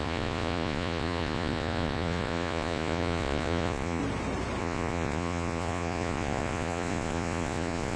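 Steady rushing noise of heavy water: rainwater pouring off a station roof onto a platform, then a suburban electric local train moving through floodwater over the tracks, with the sound changing slightly about three and a half seconds in.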